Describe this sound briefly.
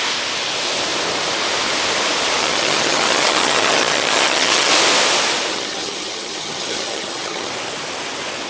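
Small waves breaking and washing up on a sandy shore.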